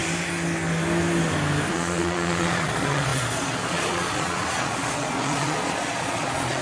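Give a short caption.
Unlimited super stock pulling tractor's turbocharged diesel engine running flat out under load.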